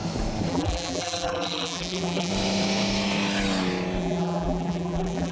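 A road vehicle driving past. Its engine note falls slightly in pitch as it goes by, and tyre and wind noise is strongest about one to four seconds in.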